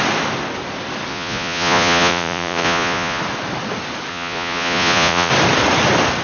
Sobieszewo, Fale - Sea waves on beach
Gdańsk, Poland, 31 August 2012, ~18:00